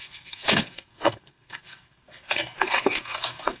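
Folding knife cutting open a cardboard-and-plastic blister pack: a sharp snap about three quarters of a second in, then a run of short scratchy cuts and crackles in the second half.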